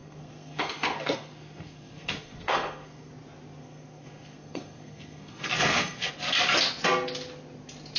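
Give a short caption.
Kitchen clatter of dishes and utensils clinking and being set down on a counter, in scattered short bursts with quiet gaps, over a faint steady hum.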